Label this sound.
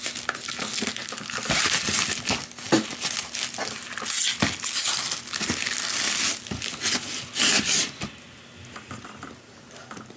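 packaging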